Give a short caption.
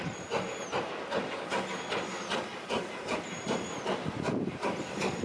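1948 LNER Thompson B1 4-6-0 steam locomotive 61306 Mayflower pulling away from a standstill.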